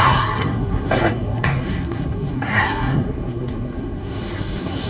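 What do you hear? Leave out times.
A person eating: chewing and breathing sounds.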